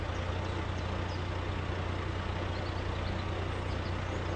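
Dump truck's diesel engine running steadily with a strong low hum while the hydraulic hoist tips the loaded bed to dump soil.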